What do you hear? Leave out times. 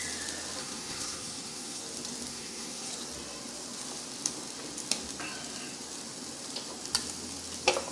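Pork ribs sizzling on a tabletop grill's wire rack: a steady frying hiss, with a few light clicks as pieces of meat are moved and added.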